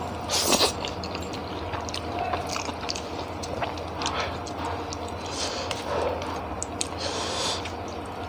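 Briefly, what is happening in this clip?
A person eating rice and curry by hand from a steel plate: chewing, with small wet clicks and scrapes as the fingers mix the food.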